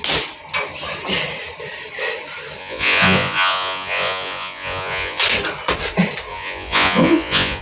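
Sharp hand claps and slaps, about six irregularly spaced strikes, with laughing and panting between them.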